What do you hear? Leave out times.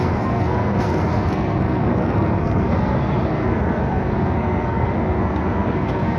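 Steady low rumbling noise with a faint constant hum above it, unchanging throughout.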